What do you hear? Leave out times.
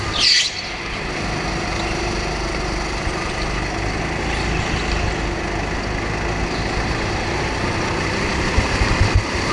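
Go-kart's small engine running under way, heard from onboard, its note rising and falling through the corners.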